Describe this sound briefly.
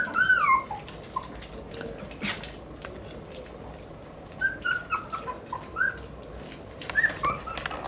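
Young puppies whimpering and squeaking in short, high, wavering cries.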